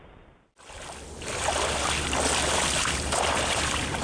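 A person in waders wading through shallow creek water, each stride a splashing swish, at roughly two or three steps a second. It starts about a second in, after a brief near-silent gap.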